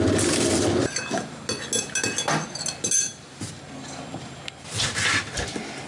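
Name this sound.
electric kettle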